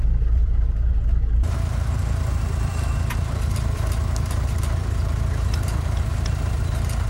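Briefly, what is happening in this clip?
Safari vehicle's engine idling, heard as a steady low rumble from inside the vehicle.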